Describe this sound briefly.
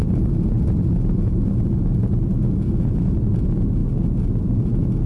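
Jet airliner cabin noise heard from a window seat in flight: a steady low rumble of engines and rushing air.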